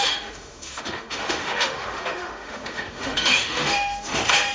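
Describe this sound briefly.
Truck-mounted borewell drilling rig running while it drills: a steady mechanical din with frequent irregular metallic clanks and knocks.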